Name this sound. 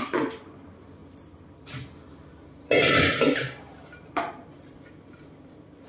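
mixing bowl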